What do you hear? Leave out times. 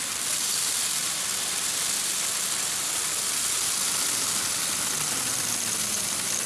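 Lego Power Functions motors whirring as they drive a Lego rotary dumper and its conveyor, with the hissing clatter of loose round Lego plates.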